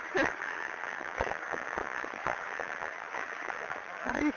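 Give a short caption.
A horse wading through a shallow stream ford, hooves splashing in the water, with the rush of the stream building as it crosses and fading as it climbs out. Several short, loud, wavering cries cut in over it.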